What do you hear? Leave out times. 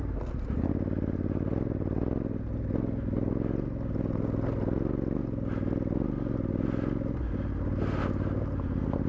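Honda CRF1100L Africa Twin's parallel-twin engine running steadily while riding over a loose, rocky gravel track, with a scraping clatter of stones under the tyres. Several sharp knocks as the bike hits rocks.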